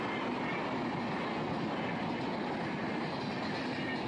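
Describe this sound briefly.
A passenger train running past close by.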